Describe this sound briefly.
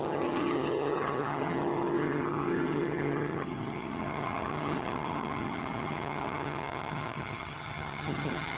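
Airliner engines passing low on landing approach.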